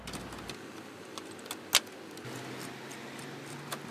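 Scattered light clicks and rattles of a hand ratchet and plastic bumper trim being worked while the last 10 mm bolt comes off the bumper bracket, with one sharper click about two seconds in.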